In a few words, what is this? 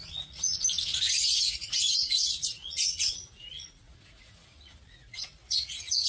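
lovebird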